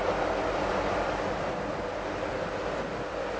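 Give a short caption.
Steady machinery hum with a rushing, fan-like noise from the AIDAcara cruise ship's onboard machinery and ventilation, heard from the upper deck while the ship lies at the quay.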